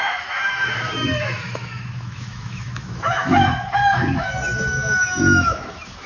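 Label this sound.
rooster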